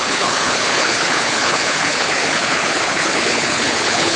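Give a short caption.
OO gauge model trains running on the layout's track: a steady whirr and rattle of motors and wheels on rails.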